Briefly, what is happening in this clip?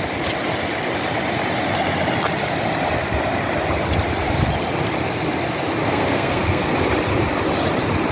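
Fast-flowing mountain river rushing.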